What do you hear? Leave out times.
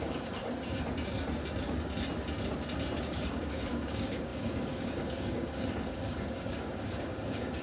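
Electric chin chin cutting machine running steadily: a constant mechanical hum with a low and a high held tone and a light, continuous rattle.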